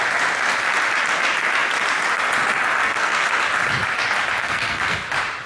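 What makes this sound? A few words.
audience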